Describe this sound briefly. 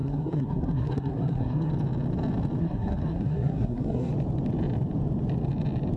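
Steady cabin noise inside an Airbus A330-300 with GE CF6 engines in descent: a low rush of engine and airflow noise heard through the fuselage, with a faint high whine above it.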